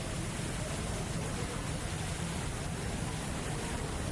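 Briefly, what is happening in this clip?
Steady city street noise: a constant low traffic rumble under an even hiss, with no single event standing out.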